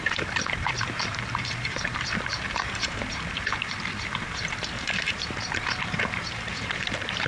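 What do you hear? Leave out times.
Golden retriever chewing dried treats and licking them off a plate.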